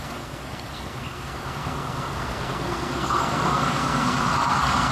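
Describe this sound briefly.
An Indian Railways diesel-hauled passenger train approaches, growing louder.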